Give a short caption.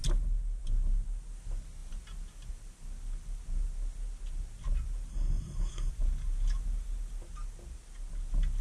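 Hand tools and the pressed-steel body and mast of a vintage Tonka toy forklift being handled while it is taken apart. Scattered sharp metal clicks and taps.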